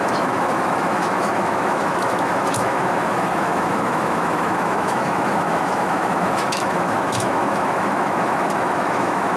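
Steady, even cabin noise of a Singapore Airlines Airbus A380 airliner, with a few light clicks about two and a half seconds in and again around six and a half and seven and a half seconds in.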